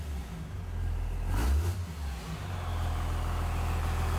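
Cummins 5.9-litre inline-six turbodiesel blipped hard twice, right at the start and again about one and a half seconds in, then settling back to a steady idle. It sounds loud and open, running with no exhaust past the downpipe. The throttle blips check the freshly fitted ATS Aurora 3000 turbo for housing contact and show that it builds boost.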